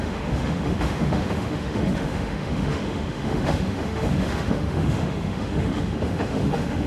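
Train hauled by Shay geared steam locomotives running along the track: a steady rumble with irregular clanks and knocks of the cars over the rails.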